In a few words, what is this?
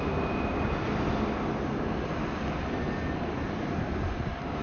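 freight train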